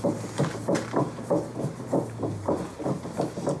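Bench vise being tightened on a part: a run of light, evenly spaced clicks, about three a second, over a faint steady hum that stops about two-thirds of the way through.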